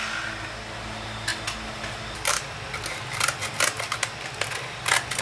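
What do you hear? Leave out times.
Handheld electric planer shaving a hardwood plank.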